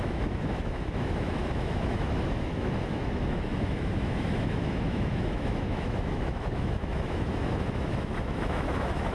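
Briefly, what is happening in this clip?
Steady wind rushing over the microphone, mixed with the tyre and road noise of a car driving at speed.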